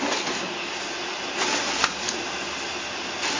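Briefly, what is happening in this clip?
Océ photocopier's automatic document feeder and scanner running, pulling the originals through.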